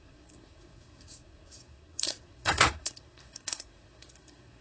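Foil Pokémon booster pack being picked up and handled: faint crinkling and a few sharp taps and clicks, the loudest a single knock a little under three seconds in.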